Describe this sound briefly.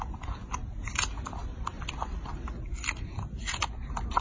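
A baby monkey biting into and chewing a strawberry: many quick, irregular mouth clicks and smacks.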